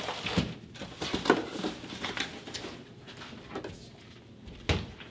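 Handling noises on a counter: sheets of paper rustling and a few short knocks and clunks as a padded gun pouch and hard gun cases are moved and set down, the sharpest knock near the end.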